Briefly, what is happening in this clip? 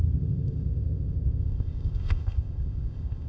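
Steady, fluctuating low wind rumble buffeting the microphone outdoors.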